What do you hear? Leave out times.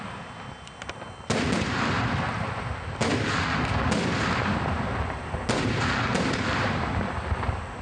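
Aerial firework shells bursting in quick succession.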